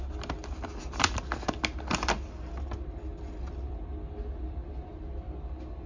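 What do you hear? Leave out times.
Cookie bag's wrapper crinkling and tearing as it is opened and handled. The crinkling comes in scattered bursts early on.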